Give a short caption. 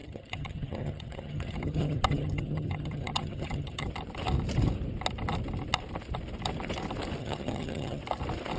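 Mountain bike riding fast down a loose, rocky dirt trail: wind rumbling on a helmet-mounted camera's microphone, with tyres crunching over gravel and rapid rattling clicks from the bike jolting over rocks.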